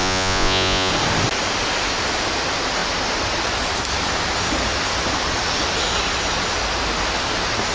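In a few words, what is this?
ambient noise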